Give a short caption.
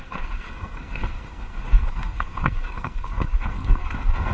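Dog's claws clicking irregularly on a hard tile floor as it walks, over the low rumble and bumping of a camera strapped to its body.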